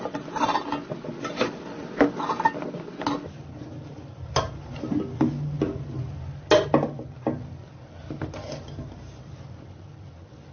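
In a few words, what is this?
spoon and pot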